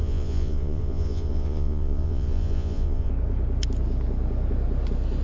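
A fishing boat's engine running steadily, a loud low hum with a rumble heard from on deck. A faint sharp tick sounds once about four seconds in.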